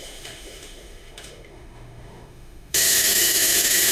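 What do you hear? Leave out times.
Wood lathe running with sandpaper held against the spinning wooden bowl: a loud steady hiss over the motor's hum, sanding the surface smooth.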